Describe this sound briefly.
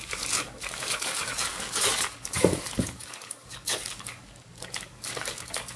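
White packaging crinkling and rustling in irregular bursts as a wrapped package is handled and unwrapped.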